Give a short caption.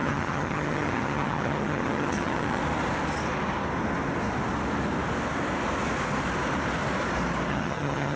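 Steady running noise of a moving tram heard from on board: wheels on the rails and motor rumble mixed with passing road traffic.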